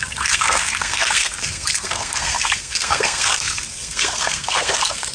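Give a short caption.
Muddy water sloshing and splashing in irregular bursts as hands and bare feet dig and sweep through a shallow flooded puddle.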